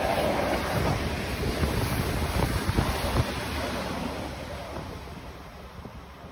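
Freight train of double-deck car-carrier wagons rolling past: a steady rumble and rush of wheels on rail, with a few knocks about two and a half seconds in, and wind on the microphone. It fades over the last few seconds as the train draws away.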